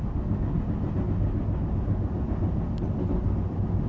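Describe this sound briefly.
A JR West 223 series electric train running at speed, heard from inside its cab motor car: a steady dense rumble of wheels on rail and running gear.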